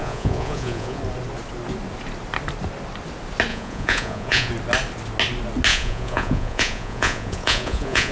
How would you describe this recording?
Trail makers craft a new trail through the hills alongside the Saguenay Fjord, working with granite they hammer to fill in between each step.